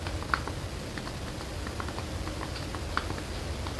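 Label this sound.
computer keyboard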